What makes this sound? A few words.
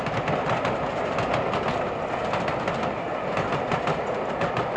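steam train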